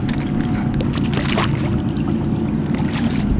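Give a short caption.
Small outboard motor running steadily at low speed, a constant low hum.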